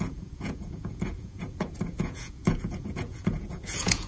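Pen writing on paper: a string of faint, short scratches and taps as the strokes of the Chinese character 麻 and then the letters "Ma" are written, with a slightly louder tick near the end.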